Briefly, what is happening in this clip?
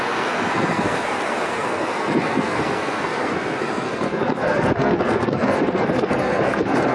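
Wind buffeting the microphone over the rush of road traffic, recorded from a moving vehicle.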